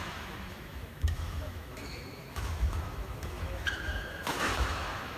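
Badminton rally: sharp racket strikes on the shuttlecock, four of them a second or two apart, with short high sneaker squeaks on the court between shots.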